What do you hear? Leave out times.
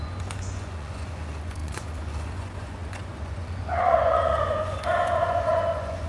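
Great tit calls.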